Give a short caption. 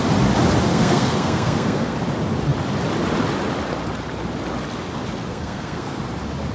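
Sea waves breaking and splashing over shore rocks.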